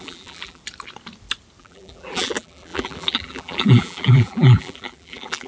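Close-miked chewing of pasta, with wet clicking and smacking mouth sounds, a short slurp about two seconds in, and three short falling 'mmm' hums of enjoyment a little later, the loudest sounds here.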